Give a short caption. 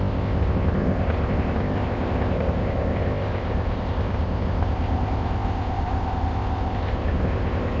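Paramotor engine and propeller running at a steady cruise: a constant, unchanging drone.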